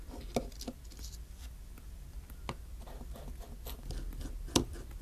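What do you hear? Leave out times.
Scattered sharp clicks, taps and light scrapes of precision repair tools on an iPhone 12's internals: a small screwdriver on tiny board screws, tweezers and a plastic spudger prying, over a low steady background hum.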